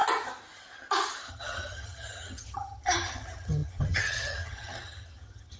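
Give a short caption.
Heavy breathing and hissing, puffing breaths through an open mouth from someone whose mouth is burning after eating an extremely hot chili chip.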